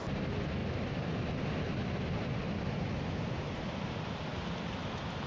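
Steady rush of a fast glacial river running over rapids and rocks. It turns abruptly fuller and louder shortly after the start.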